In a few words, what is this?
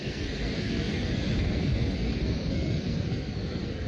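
wind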